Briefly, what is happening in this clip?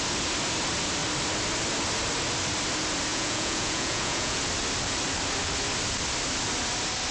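Racing motorcycles running at speed on the circuit: a loud, even roar of noise with faint engine notes gliding up and down beneath it.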